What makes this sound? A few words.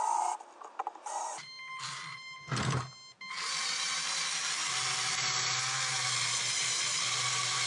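toy robot motor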